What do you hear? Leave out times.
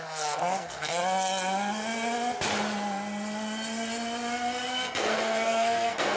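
Rally car engines revving hard as the cars race past one after another, pitch climbing under full throttle and dropping sharply at each gear change or lift.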